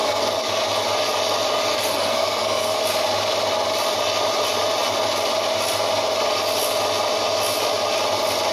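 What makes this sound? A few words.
bench polisher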